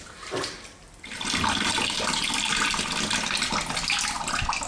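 Liquid left inside a car radiator pouring out of it into a plastic bucket as the radiator is held upside down, a steady splashing stream that starts about a second in. The trapped liquid is why the radiator felt so heavy.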